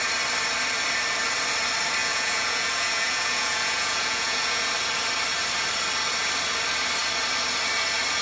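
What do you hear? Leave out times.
Vacuum forming machine running: a loud, steady mechanical whine-hum with many overtones.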